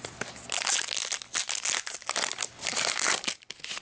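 Foil wrapper of a Pokémon trading-card booster pack crinkling and tearing as it is ripped open by hand, a dense crackle that starts about a second in and stops briefly near the end.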